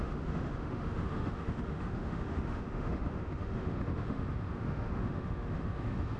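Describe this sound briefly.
Riding noise from a Triumph Tiger 1050 at steady speed: wind rushing over the microphone mixed with the motorcycle's inline-three engine running evenly.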